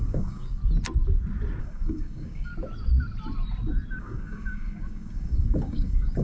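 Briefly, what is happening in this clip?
Open-water ambience from a small boat.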